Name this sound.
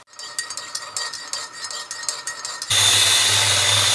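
electric mixer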